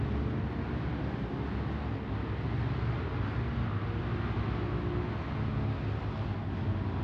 Jacksons Ln, Scarborough, UK - barry sheene classic 2009 ... practice ...
barry sheene classic 2009 ... practice ... one point stereo mic to minidisk ...